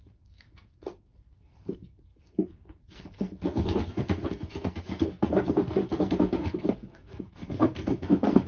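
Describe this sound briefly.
Close-up eating sounds: chewing and mouth noises from eating sauced chicken wings.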